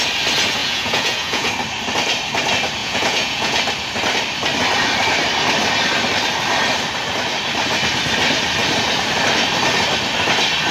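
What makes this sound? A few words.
passenger train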